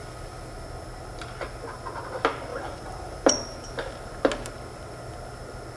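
Light clicks and taps of a metal pitot-static tube being handled and aligned in its clear plastic mount, about six of them spread out. The sharpest, a little past three seconds in, leaves a brief high ring. A steady low hum runs underneath.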